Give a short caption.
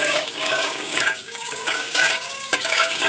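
Hot oil sizzling in a wok, with a metal spatula stirring and scraping and now and then knocking against the pan.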